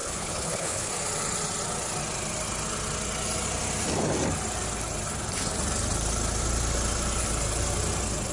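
Ford EcoSport's engine running at low speed as the SUV crawls over sand, its low rumble growing stronger from about five and a half seconds in as the car passes close overhead. A brief louder rush comes about halfway through.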